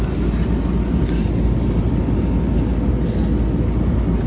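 Passenger airplane cabin noise: a steady, loud low rumble of engines and airflow, with a faint steady hum above it.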